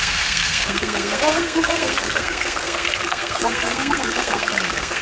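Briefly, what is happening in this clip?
A small stream trickling over stones.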